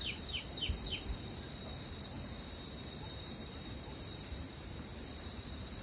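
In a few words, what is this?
nestling bird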